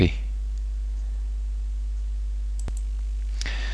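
A single sharp computer mouse click about three seconds in, over a steady low electrical hum.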